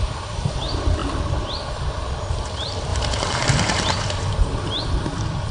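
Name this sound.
bird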